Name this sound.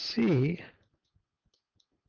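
stylus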